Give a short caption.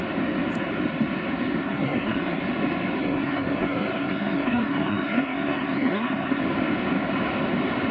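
Freight train of tank wagons hauled by an LE 5100 kW (060-EA) electric locomotive running by: a steady, even rumble with several constant humming tones in it.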